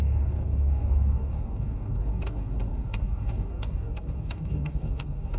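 Car cabin noise while driving: a steady low rumble from the engine and road. About two seconds in, a regular ticking starts, about three ticks a second.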